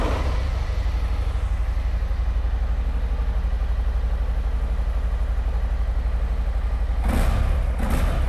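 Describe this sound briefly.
A Harley-Davidson Milwaukee-Eight 114 V-twin (1,868 cc) on a 2019 Fat Boy.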